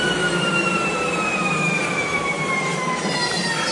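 Electric treadmill motor whining over a steady low hum, its pitch sliding slowly downward as the belt slows.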